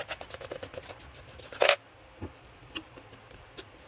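Plastic air-cleaner cover on a Kohler mower engine being worked off by hand: a quick run of light clicks and rattles for about two seconds, then one louder knock, followed by a few scattered single clicks as a screwdriver is put to the cover.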